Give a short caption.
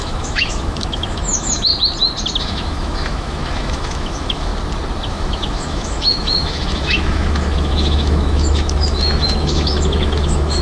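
Small songbirds chirping, with short high calls coming in scattered clusters, over a steady low background hum.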